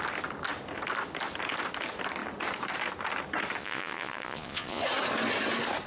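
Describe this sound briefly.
A rapid, irregular series of clicks, knocks and rustles from hands handling tools and materials.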